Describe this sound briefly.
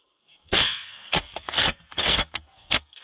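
Rifle shots at coyotes, each trailing off in an echo.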